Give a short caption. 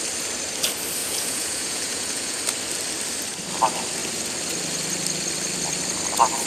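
Steady high-pitched chorus of calling frogs and insects.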